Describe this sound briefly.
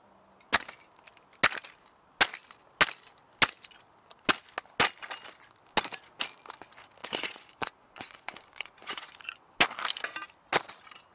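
Sneakers stomping on a Ferrari model car on asphalt, its body and parts cracking and snapping under each step.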